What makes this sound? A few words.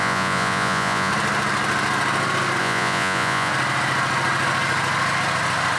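motorcycle engine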